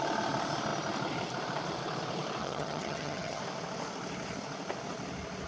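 Street traffic noise: a passing motor vehicle's steady rumble, slowly fading.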